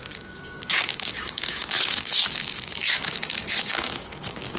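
A trading card pack's wrapper being torn open and crinkled by hand, in several short sharp rips and rustles.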